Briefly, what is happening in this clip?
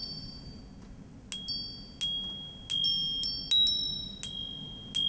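Wind chimes ringing in irregular, high-pitched strikes.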